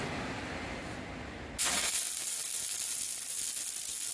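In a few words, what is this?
MIG welder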